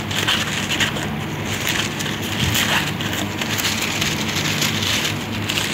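Green crepe paper rustling and crinkling in irregular bursts as hands gather and press its ruffled frill.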